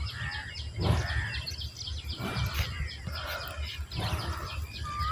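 Many small birds chirping in quick, high calls, over a low rumble of wind on the microphone.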